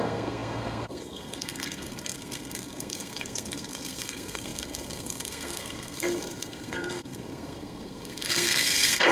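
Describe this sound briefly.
Cooking on a hot steel flat-top griddle.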